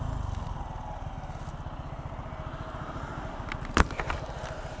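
Suzuki Gixxer SF FI ABS single-cylinder motorcycle engine running at low revs as the bike slows and rolls off the road. There is a sharp click about four seconds in, with a few lighter clicks around it.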